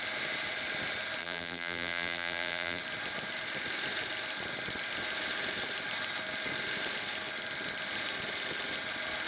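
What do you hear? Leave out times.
Small 1x30 bench belt sander running with a non-woven conditioning belt while a metal screwdriver ferrule is held against it.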